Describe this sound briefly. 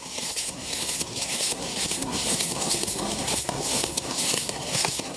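Horse cantering.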